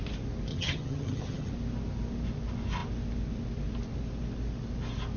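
Pen writing on a small yellow note pad: a few short, faint scratching strokes over a low room hum.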